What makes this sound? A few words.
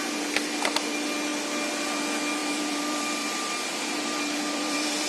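machinery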